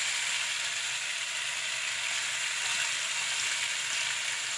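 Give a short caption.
Ground spinach paste frying in hot ghee in a non-stick frying pan, a steady sizzle as the water in the wet paste cooks off.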